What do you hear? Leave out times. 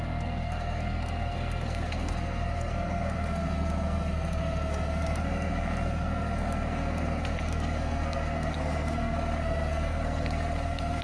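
Compact tractor's engine running steadily as its front-end loader bucket shoves into a pile of brush and logs.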